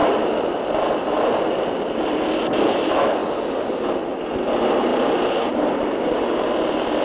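Steady machinery noise from a large rubber-pad hydraulic press forming aircraft ribs and formers, heard on an old 1940s film soundtrack with little bass.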